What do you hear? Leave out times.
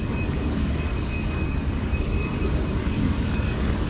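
Steady low engine rumble with a faint, steady high whine above it.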